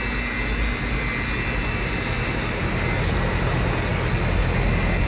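Three-phase Lennox condensing unit running steadily, its scroll compressor driven by a variable frequency drive from single-phase house power with the condenser fan turning. It makes an even low hum with a few thin, steady high tones over it.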